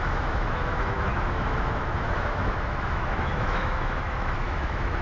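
Steady road and wind noise of a moving car, heard from inside the cabin: a loud, even rumble heaviest in the low range.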